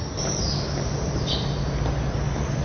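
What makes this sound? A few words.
bird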